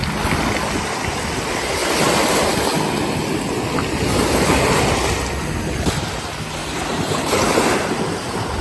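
Sea waves washing onto the shore, the surf swelling and easing every few seconds, with wind buffeting the microphone.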